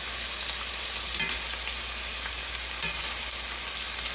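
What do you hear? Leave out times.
Lamb chops sizzling steadily in hot oil in a cast-iron skillet, with a few light clicks of metal tongs against the meat and pan as the chops are turned.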